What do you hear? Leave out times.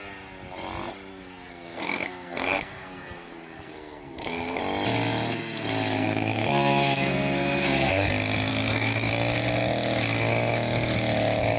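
Petrol brush cutter engine cutting dry grass and brush.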